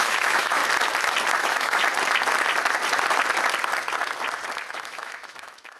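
Audience applauding, starting at once and fading out over the last couple of seconds.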